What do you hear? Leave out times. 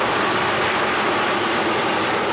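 Freight cars of a mixed freight train rolling past close by: a steady, loud rumble of steel wheels on rail.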